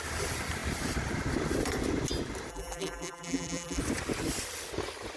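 Wind buffeting the microphone in an uneven low rumble, with rustling from gloved hands handling a clamp meter and a few sharp clicks near the middle.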